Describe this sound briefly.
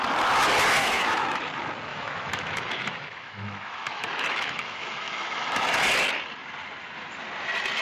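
Skateboards rolling on pavement.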